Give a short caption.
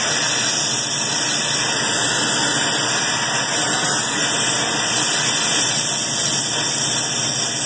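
Brazing torch flame hissing steadily as it heats a copper joint at a refrigeration filter drier.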